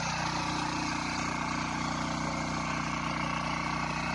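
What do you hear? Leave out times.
Husqvarna TF 544 power weeder's single-cylinder air-cooled diesel engine running steadily under load while its tines churn through soil.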